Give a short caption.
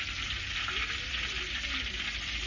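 Hot oil sizzling steadily in a wok around a frying tofu-and-egg fritter.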